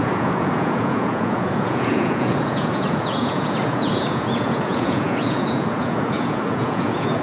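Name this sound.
bird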